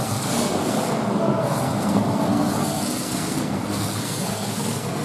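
Engines of several demolition derby cars running together, a loud, steady mix of motor noise.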